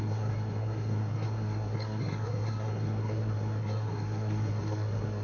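Steady low drone of a vehicle in motion, heard from inside, with a constant low hum and road noise and no change in pitch.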